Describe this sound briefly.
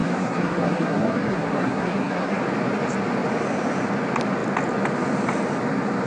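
A steady rushing background noise.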